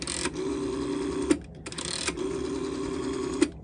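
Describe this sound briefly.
Rotary dial of a 1965 GPO 706 telephone dialling a number.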